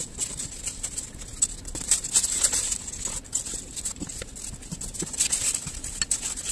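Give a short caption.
Coloured paper being torn by hand into strips.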